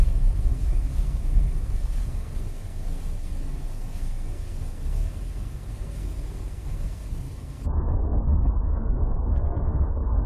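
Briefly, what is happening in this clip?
Steady low rumble of a car driving on a snow-covered road, picked up by a dash camera's microphone inside the cabin: engine and tyre noise with a wind-like hiss.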